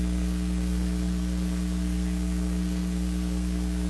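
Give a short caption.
Steady electrical hum with faint hiss and no other sound: the empty soundtrack of a silent film transfer.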